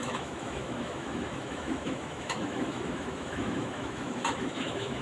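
Metal spoon clinking against a ceramic plate of rice, three separate clinks with the last the loudest, over a steady background hiss.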